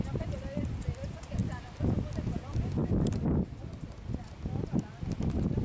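Horse hooves plodding at a walk, irregular low thumps, with indistinct voices.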